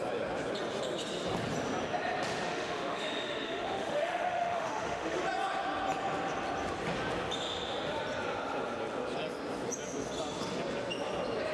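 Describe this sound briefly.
Futsal being played in a sports hall, echoing: the ball being kicked and bouncing on the court, many short high squeaks of shoes on the floor, and players' voices.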